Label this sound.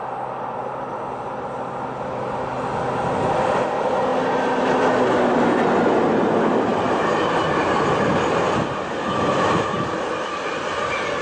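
freight train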